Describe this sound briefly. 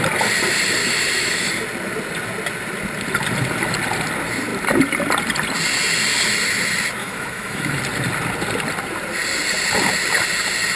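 A scuba diver breathing through a regulator underwater.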